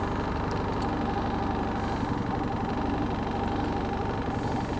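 Boat motor idling steadily.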